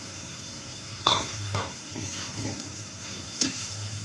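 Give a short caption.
Spatula stirring grated carrots and freshly added sugar in a steel kadhai, with a faint steady sizzle from the cooking mixture. A few sharp knocks of the spatula against the pan.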